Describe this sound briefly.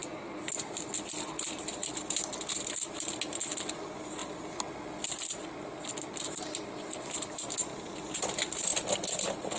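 Wooden toy train car clicked and clacked in the hands and set on a toy track.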